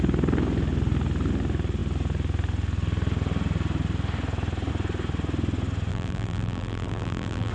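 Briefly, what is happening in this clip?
MV-22 Osprey tiltrotor hovering low, its two rotors and turboshaft engines running with a loud, steady, deep drone.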